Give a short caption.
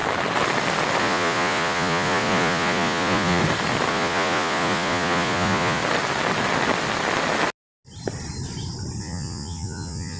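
Heavy rain and floodwater rushing down a swollen stream: a loud, steady rushing noise.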